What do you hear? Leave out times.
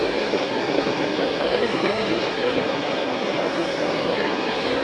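Steady mechanical drone with a constant hum and a faint high whine that shifts slightly in pitch.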